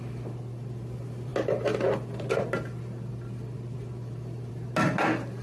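Hard plastic clattering and knocking as a printer's clear plastic cover is lifted off and set down and the plastic ribbon cassette is handled, in two bursts: about one and a half seconds in and again near the end. A steady low hum runs underneath.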